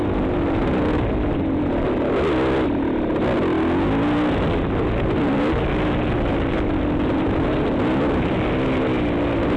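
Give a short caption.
Dirt bike engine running loud and close to the microphone, its pitch rising and falling as the throttle is worked over rough trail.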